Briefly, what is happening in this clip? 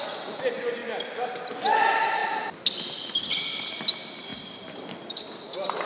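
Basketball game in a large gym: a ball bouncing on the court.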